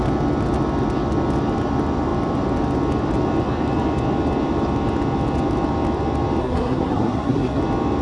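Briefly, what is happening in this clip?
Cabin noise of a jet airliner in its climb after takeoff, heard from a window seat: a steady drone of the turbofan engines and rushing airflow.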